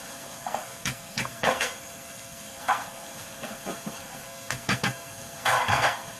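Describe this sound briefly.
Ink blending tool being loaded on an ink pad and dabbed and swiped over a crackle-textured canvas.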